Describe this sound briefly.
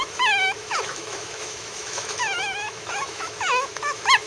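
Three-week-old Maltese puppy howling and whimpering.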